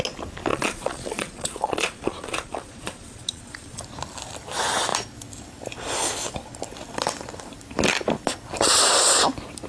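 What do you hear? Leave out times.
Close-up eating sounds: bites crunching through the hard chocolate shell of ice cream bars, with chewing in between and crackly clicks throughout.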